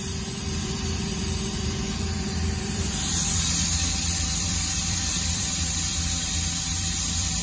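Mazak QTN-200MY CNC lathe's main spindle running at speed during a spindle run test, a steady whine with a high hiss. It grows louder about two and a half seconds in and then holds steady.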